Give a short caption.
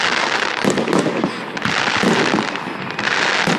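Fireworks.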